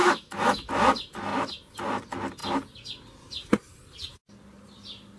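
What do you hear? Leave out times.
Power drill driving screws into a wooden block.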